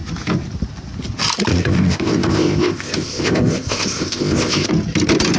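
An engine running steadily, louder from about one and a half seconds in, with a few sharp metallic clicks of spanners on a threaded hose fitting early on.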